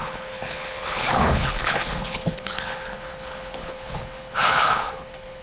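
Clicks and rustling from handling gear close to the microphone, then a short breath out about four seconds in, over a faint steady tone.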